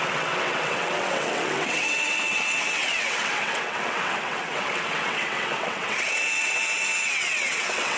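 Cordless drill-driver working screws on a TV mainboard: two runs of a high motor whine and a short third burst, the pitch dropping as the trigger is released each time.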